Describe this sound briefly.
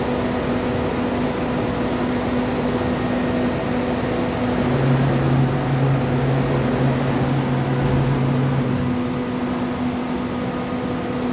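Five-axis CNC router running a program on a dry run, not cutting: a steady hum from the spinning spindle.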